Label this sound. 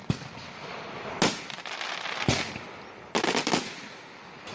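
fireworks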